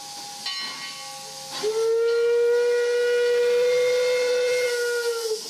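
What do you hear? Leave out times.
Steam locomotive whistle blowing three long, steady blasts, each sagging slightly in pitch as it ends.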